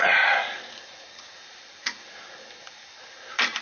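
Small clicks and knocks as MOSFET transistors are worked loose from an inverter's aluminium heat sink. There is a short, louder burst of noise just after the first click, then a faint click midway and a few more clicks near the end.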